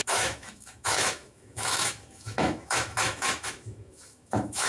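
Kitchen knife chopping shredded cabbage, then red onion, on a wooden cutting board: sharp knocks of the blade against the board in short runs of quick strokes, about four or five a second.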